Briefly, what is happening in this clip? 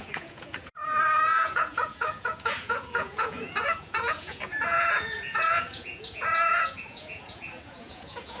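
Domestic deshi chickens clucking and calling.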